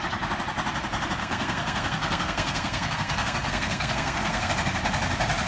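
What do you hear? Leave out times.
A steam locomotive passing at speed, its exhaust beats coming in a rapid, even rhythm over a low rumble.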